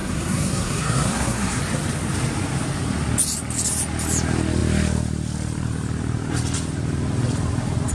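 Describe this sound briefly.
Motor vehicle engine running nearby.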